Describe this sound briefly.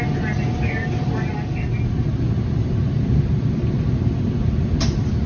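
Steady low rumble inside a moving Metra Electric double-deck electric train, from the wheels on the rails and the running gear.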